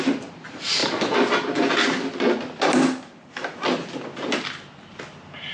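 A car seat with a hard plastic back shell being handled and shifted on top of a storage case: an irregular string of clunks, knocks and scraping rustles. The loudest knock comes about three seconds in.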